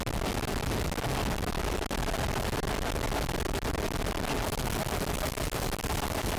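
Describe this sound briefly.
Harsh noise wall: a dense, unchanging wall of distorted static at full volume.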